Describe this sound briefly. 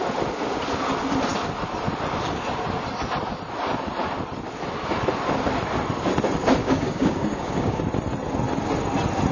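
Milan Metro line M2 train running, heard from on board, with steady rumble and rail noise.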